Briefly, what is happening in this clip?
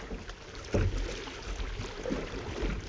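River current rippling and splashing close to the microphone as a kayak rides through shallow riffles, with many small water slaps.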